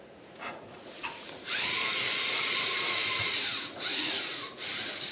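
LEGO Mindstorms competition robot's electric motors whirring loudly as it drives a mission run. The whir starts about two seconds in and cuts out briefly twice as the robot changes moves.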